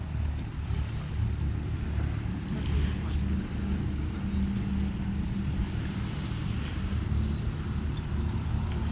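A steady low engine drone over the lake, with wind rumbling on the microphone.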